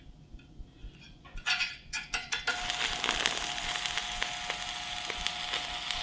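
Stick welding arc: the electrode is struck with a few short crackles about one and a half seconds in, then the arc runs with a steady frying crackle as a bead is laid, cutting off suddenly at the end.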